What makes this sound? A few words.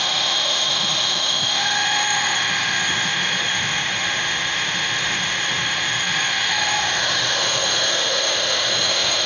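cordless drill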